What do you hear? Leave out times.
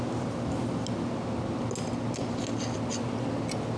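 Light metallic clicks and taps of pliers handling the small sheet-metal cover and spring arm of a fuel sending unit.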